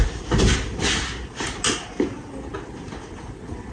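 A knock as a tall cardboard shipping box is set down, then a few fainter knocks and shuffles over the next two seconds that die away.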